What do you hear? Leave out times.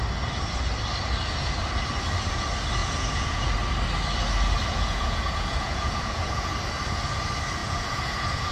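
LMS Fairburn 2-6-4 tank steam locomotive in steam some way off: a steady hiss over a low rumble, with no exhaust beats.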